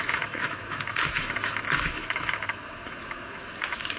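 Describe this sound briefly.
Sticky glitter slime being kneaded and squeezed by hand, giving irregular wet squelches and crackles that come and go in clusters. The slime has had extra activator and is only starting to hold together.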